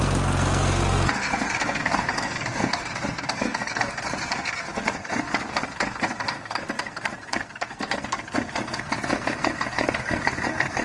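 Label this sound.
diesel engine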